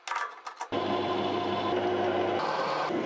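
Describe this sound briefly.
Metal-cutting band saw running through a rusty steel round bar, a steady cutting noise.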